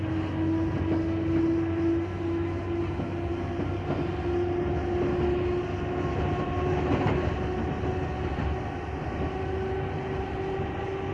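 British Rail Class 310 electric multiple unit running and gathering speed, its traction motor whine climbing slowly and steadily over the running rumble, with a few faint clicks of wheels over rail joints.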